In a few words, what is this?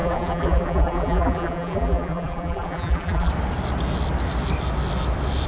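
jet aircraft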